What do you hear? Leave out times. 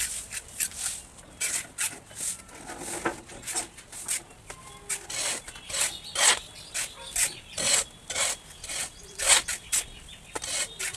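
Mason's steel trowel scraping cement-sand plaster across a brick wall in a steady run of short rasping strokes.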